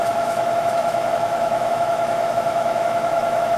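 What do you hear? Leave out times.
Milling machine spindle spinning up to about 1,000 RPM.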